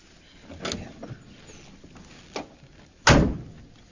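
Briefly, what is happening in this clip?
Car doors shutting: a few lighter knocks.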